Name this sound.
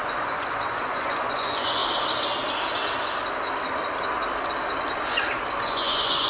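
bird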